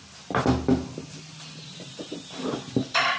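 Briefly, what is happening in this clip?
Makita cordless drill-driver driving screws into pine: a short burst, several brief bursts.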